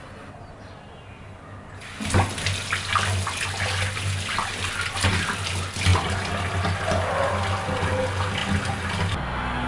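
Water running from a kitchen tap, turned on about one and a half seconds in and off about a second before the end, with a steady low hum underneath.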